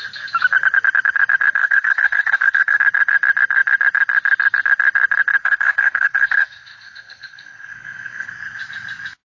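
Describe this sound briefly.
Asian common toad giving its advertisement call: three long, loud, rapid pulsed trills.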